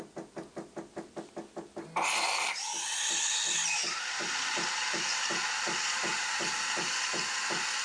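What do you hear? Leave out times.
KitchenAid KF8 super-automatic espresso machine frothing milk for a milk-first drink.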